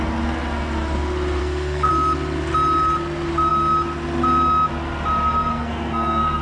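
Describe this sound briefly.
John Deere 325G compact track loader.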